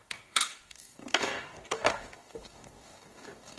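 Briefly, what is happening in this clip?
Sharp plastic clicks, knocks and rattling as the battery compartment on the underside of an RC model truck is opened: the screw-secured, quick-release latched cover is taken off and laid down.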